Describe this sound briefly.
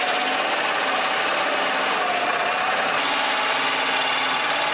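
Power drill running a hole saw through the doghouse wall: a couple of short trigger pulls.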